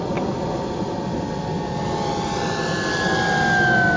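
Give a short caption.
Yak 54 RC model airplane's motor and propeller droning as the plane flies low past.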